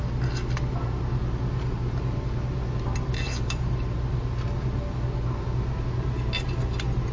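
Small metal spacers and screws clicking and clinking against the radio unit's metal chassis as they are fitted by hand, in a few short clusters. A steady low hum runs underneath.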